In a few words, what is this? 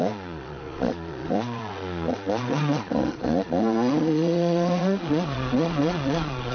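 dirt bike engine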